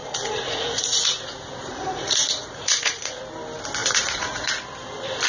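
Garlic press being squeezed over a saucepan, crushing garlic cloves: a series of short crunching, scraping clicks from the metal press, about one or two a second.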